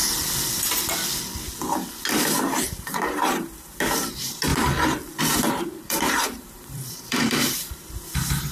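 Metal ladle stirring and scraping in an aluminium pot of black seeds in liquid, in irregular strokes with a few louder scrapes.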